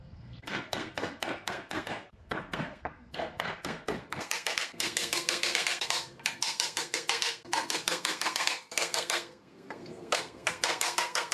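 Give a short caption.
Steel claw hammer striking the wooden boards of a pallet.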